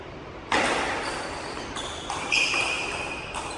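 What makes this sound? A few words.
table tennis ball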